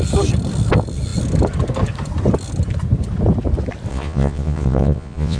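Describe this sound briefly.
A fishing reel being wound in spells, with a mechanical whirring and clicking, as the rod is pumped against a large hooked fish. Knocks from the rod and gear come throughout.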